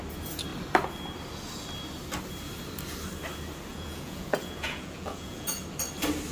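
Several light, sharp clicks of a metal spoon against a ceramic rice bowl while eating, over a steady low background hum.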